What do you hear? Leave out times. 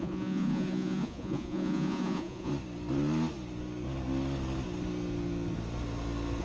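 Dirt bike engine revving up and down under throttle as it is ridden.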